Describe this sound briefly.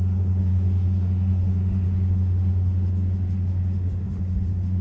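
A steady low engine drone, unchanging throughout.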